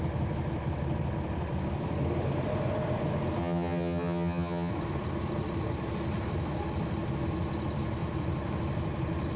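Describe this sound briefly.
Ride inside a 2011 NABI 40-foot transit bus: its Cummins ISL9 inline-six diesel running steadily, with faint high-pitched squeals coming and going.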